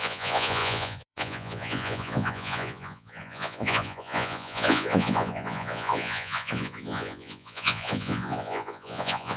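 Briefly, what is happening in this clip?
Seawater sloshing and splashing around a small boat's hull as a baited longline is paid out overboard by hand, with a low rumble that comes and goes.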